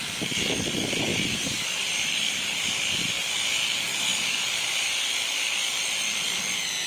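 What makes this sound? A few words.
power tool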